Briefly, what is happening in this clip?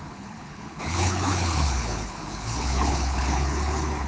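Heavy diesel engines of a Kato truck crane and a SANY SY205C excavator, running steadily.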